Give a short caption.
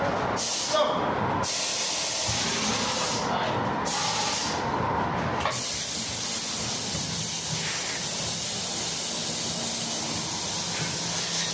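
Loud hiss of gas spraying out under pressure, in short bursts with brief gaps.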